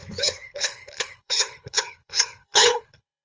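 A person laughing in a run of short bursts, about three a second, that stops about three seconds in.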